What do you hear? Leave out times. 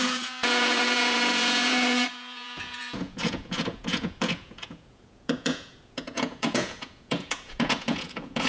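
Cordless oscillating multi-tool running with a steady whine.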